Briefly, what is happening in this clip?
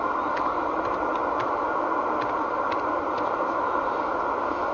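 Icom IC-7600 shortwave transceiver receiving on the 17 m band in CW mode: a steady band hiss.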